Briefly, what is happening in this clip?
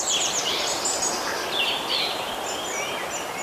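Several wild birds singing and calling, short chirps and trills overlapping throughout, over a steady background hiss.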